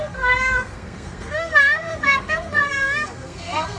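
A child's high-pitched voice making a string of short rising-and-falling calls without clear words.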